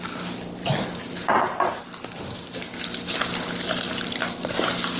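Sliced beef steaks being mixed through an oily marinade of olive oil, Worcestershire sauce and honey with dry spices: irregular wet squelching with scattered small clicks.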